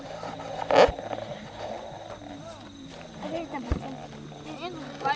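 Children's high-pitched voices calling and squealing in play, without clear words, with one loud shout about 0.8 s in and a couple of sharp knocks.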